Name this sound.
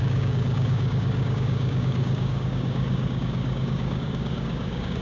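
diesel locomotive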